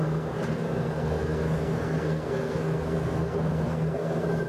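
Doppelmayr gondola lift station machinery running with a loud, steady hum: a low drone with overtones and a faint high whine above it.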